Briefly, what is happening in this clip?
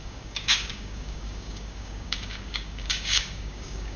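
Small machined aluminium parts of a collectible robot figure clicking and clinking lightly as they are handled and fitted together.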